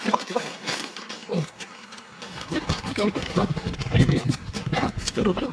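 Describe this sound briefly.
Nylon tent fabric and a plastic tarp rustling and crinkling as a dome tent is unfolded and raised, with men's voices talking indistinctly.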